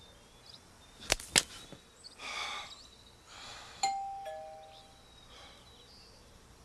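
Two sharp clicks, two short rushing noises, then a sharp hit that rings on as a bell-like ding, fading over about a second.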